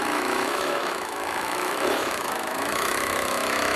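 Handheld percussion massage gun running steadily, its motor buzzing as the head is pressed into the muscles of the lower back.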